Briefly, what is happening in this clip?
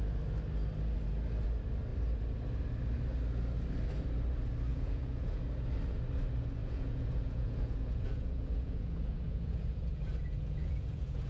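Steady engine and road rumble of a moving pickup-truck taxi (songthaew), heard from its open rear passenger bed.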